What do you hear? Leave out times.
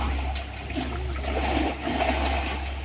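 Rushing water of a wide, muddy river, a steady even wash of noise with a low rumble under it.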